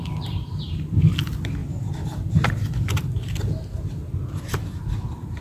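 A plastic toy excavator bucket scraping and clicking in dry wood chips, with a few sharp ticks spread through, over a low rumble of handling noise. A bird chirps a few short falling notes near the start.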